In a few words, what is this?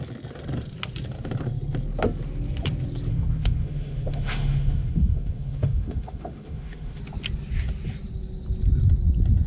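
wind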